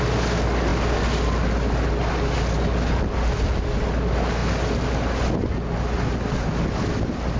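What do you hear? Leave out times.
Wind buffeting the microphone over the wash of choppy water, with a constant low rumble.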